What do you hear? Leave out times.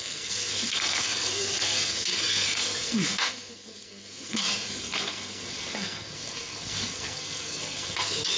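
Sliced onions sizzling in hot oil in a stainless steel pan, stirred with a steel spatula that scrapes and clicks against the pan.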